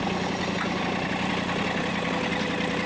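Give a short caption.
Massey Ferguson GC1710 sub-compact tractor's three-cylinder diesel engine running steadily while its front loader works, with a few short knocks along the way.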